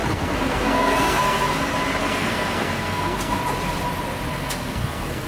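Road traffic on a narrow street: cars driving past close by, a steady traffic rumble with a thin, steady whine running through most of it.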